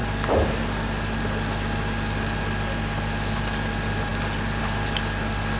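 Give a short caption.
Fire appliance engines and pumps running steadily at a fire scene.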